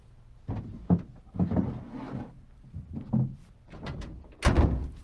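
Knocks and thuds of gear being handled at the back of a pickup truck bed loaded with strapped-down beehives: several separate bumps, ending in a longer, louder bang about four and a half seconds in.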